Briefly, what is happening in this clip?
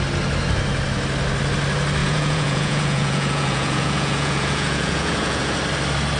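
Diesel engines of heavy road-resurfacing machinery running steadily.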